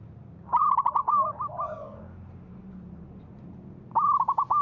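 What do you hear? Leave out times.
Zebra dove cooing.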